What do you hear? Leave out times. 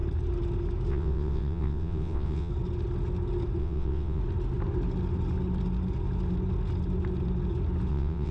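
YuMZ-6 tractor's four-cylinder diesel engine running steadily under way, with an even low drone and no change in revs.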